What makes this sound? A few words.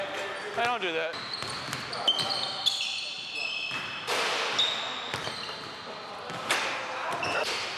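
basketball game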